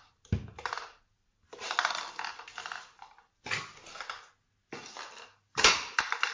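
A Dalmatian puppy biting and batting a small plastic container across a tile floor: several bursts of plastic clattering and scraping, with sharp knocks a little under half a second in and near the end.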